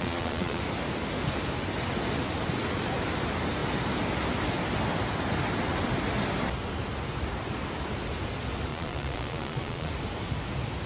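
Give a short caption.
Fast-flowing brown floodwater rushing in a steady torrent.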